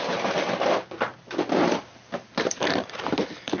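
Rummaging through packaging: crinkling and rustling, then several scattered knocks and clicks, a sharp one near the end.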